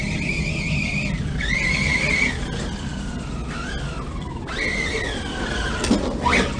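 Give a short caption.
Brushless electric motor of a Remo Hobby Dinosaurs Master 5 RC monster truck, running on a 3S battery, whining as it is driven. The high whine climbs and falls in several throttle bursts.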